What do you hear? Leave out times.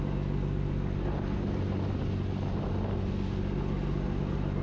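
A fishing trawler's engine running steadily: an even, low hum with no change in speed.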